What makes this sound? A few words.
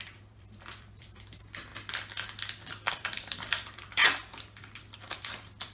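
card pack wrapper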